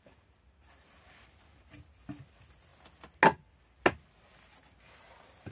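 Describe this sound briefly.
Sharp knocks on wood as short boards and joists are knocked into place in a small pit floor.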